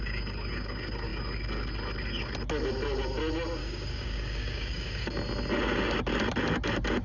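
CB radio receiver hissing and crackling with static while scanning channels, a faint voice from a distant station breaking through about three seconds in. The static gets louder just before six seconds in.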